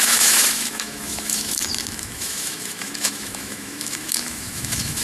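Rustling and tearing of large cauliflower leaves as the plants are handled and stripped, with a few sharp clicks.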